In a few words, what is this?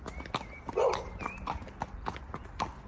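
horse hooves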